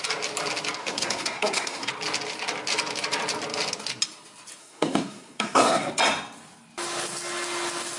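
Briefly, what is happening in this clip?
Vacuum cleaner running with its hose in a wood cook stove's soot cleanout.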